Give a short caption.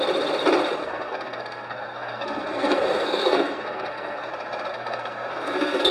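Delta Rockwell 15-120 ram-type radial drill press running steadily while a chamfering cutter is fed into wheel-spacer holes one after another.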